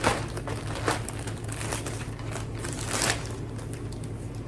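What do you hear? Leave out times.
Packaging crinkling and rustling in irregular bursts as returned clothing is handled and packed into a return bag.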